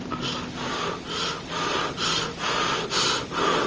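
A person breathing in quick, breathy huffs through the mouth while chewing a mouthful of dumpling, about two breaths a second.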